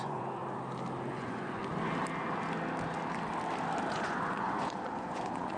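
Road traffic: a car driving past on the highway, an even rush of tyre and engine noise that swells in the middle and eases off toward the end.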